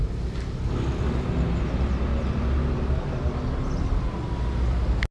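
Outdoor street noise: a steady low rumble with a hiss over it, no clear single event, broken by a moment of silence near the end.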